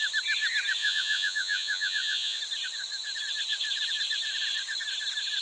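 Wildlife ambience: a rapid run of short, repeated chirps, about seven a second, over a steady, high-pitched insect drone.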